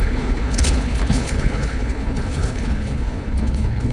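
Steady low rumble inside a stationary car's cabin, with a few brief light jingles and clicks, the clearest about a second in.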